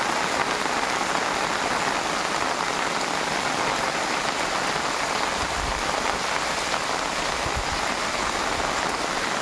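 Heavy rain falling steadily on a street and trees, an even hiss of drops.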